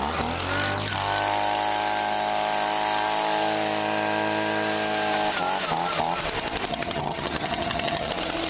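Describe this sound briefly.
Stihl BG55 handheld leaf blower's two-stroke engine running just after a cold start with the choke.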